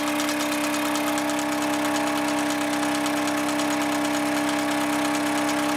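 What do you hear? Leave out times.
Wilesco D20 toy steam engine running fast with a rapid, even beat and a steady whirring hum from the engine and the belt-driven model workshop machines it powers.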